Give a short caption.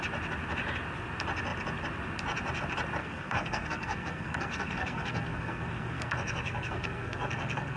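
A gold-coloured coin scraping the scratch-off coating off a paper lottery ticket in quick, short, repeated strokes. The scraping is faint, with a few sharper clicks.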